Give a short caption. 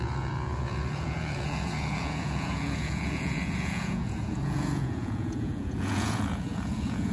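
Engines of off-road vehicles driving and accelerating on sand dunes, the pitch rising and falling as they rev. The sound changes abruptly a few times.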